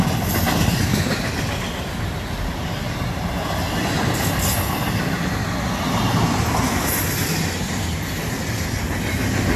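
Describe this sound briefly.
Double-stack intermodal well cars of a CSX freight train rolling past at close range.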